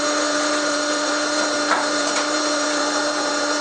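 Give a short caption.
Acculoader container loader's hydraulic power unit running with a steady, unchanging whine while loading scrap cable into a shipping container.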